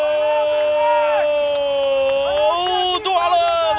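A football commentator's long drawn-out goal cry, "Gooool!", held on one steady pitch for the first two and a half seconds or so, then breaking into shorter shouted syllables.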